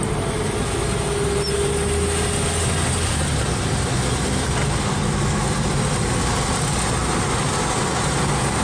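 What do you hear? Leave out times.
Opel Kadett C heard from inside the cabin.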